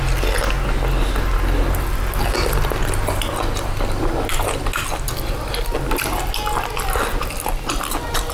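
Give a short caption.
Close-up chewing and wet mouth sounds of a person eating beef curry and rice by hand.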